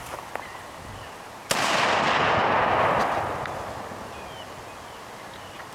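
A 10-gauge double-barrel signal cannon firing one barrel with a blank: a single sharp bang about one and a half seconds in, followed by a loud rushing tail that dies away over about two seconds. A few light clicks come first.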